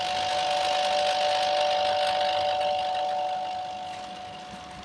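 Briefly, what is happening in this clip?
Lionel O-gauge Hudson toy train running on tinplate track, a steady rumble and whine of motor and wheels.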